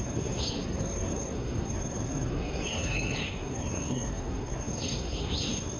Imowzod, Koto island - In the woods
Birds singing, In the woods, Wind
Zoom H2n MS +XY